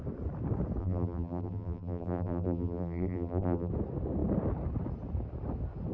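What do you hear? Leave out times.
Wind buffeting the microphone: a loud, continuous rushing noise that swells and dips in gusts.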